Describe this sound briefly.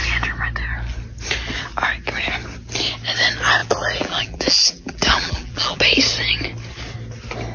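People whispering on and off, over a steady low hum.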